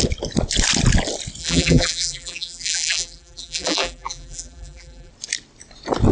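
Irregular clicks, crackles and knocks of fishing gear being handled on a kayak while a porgy is reeled in and swung aboard. They come thickly in the first two seconds, then only now and then, with a louder knock near the end.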